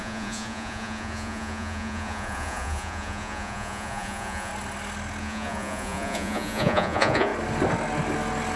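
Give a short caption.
Diesel engine of a 1974 Lännen UM 1680M wheeled excavator running steadily as the bucket digs.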